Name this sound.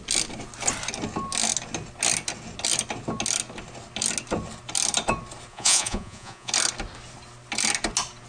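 ratchet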